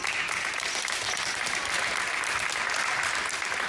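Spectators in the gym bleachers applauding, a dense burst of clapping that thins out near the end.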